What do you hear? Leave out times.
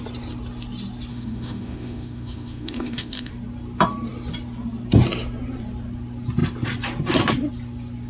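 Small clicks and scrapes of coated wire being threaded through a clay pot and twisted with long-nose pliers.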